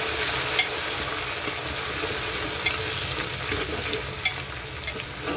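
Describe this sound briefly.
Fresh mint, coriander and green chillies sizzling in hot oil with fried onions in a pressure cooker, stirred with a spatula that knocks against the pot a few times.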